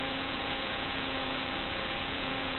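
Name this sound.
electrical noise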